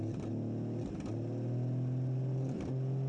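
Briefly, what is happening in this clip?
1959 Ford F250's six-cylinder engine running on a cold start after sitting for years.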